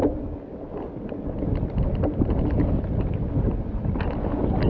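Mountain bike moving over a rough trail: wind buffeting the microphone over a low rumble, with scattered clicks and rattles that grow more frequent toward the end.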